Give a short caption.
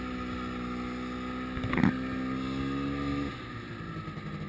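Yamaha snowmobile engine running steadily under throttle while riding through deep snow.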